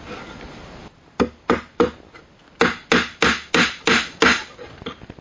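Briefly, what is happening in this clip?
Claw hammer driving nails through a cedar fence-picket roof into the front of a birdhouse.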